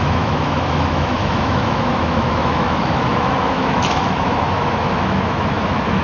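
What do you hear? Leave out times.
Steady traffic noise: a continuous hum and rush of vehicles, with a couple of faint brief ticks.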